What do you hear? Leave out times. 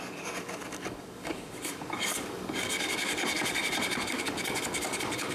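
Hand chisel paring walnut and curly soft maple, a run of short, irregular scraping cuts that shave off curls.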